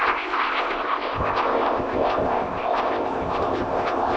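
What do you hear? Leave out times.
T-38 Talon jet trainers, each with twin General Electric J85 turbojets, flying overhead in formation and banking away one after another for landing.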